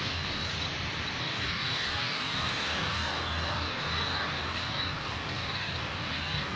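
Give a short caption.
Steady background noise of distant road traffic, with faint rapid high-pitched insect chirping over it.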